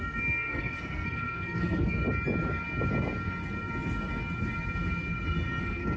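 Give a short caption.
Freight train of covered hopper cars rolling past at a grade crossing: a steady low rumble and clatter of wheels on rail.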